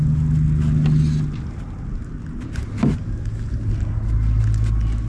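A low, steady engine hum whose pitch drops about halfway through, with one sharp click about three seconds in.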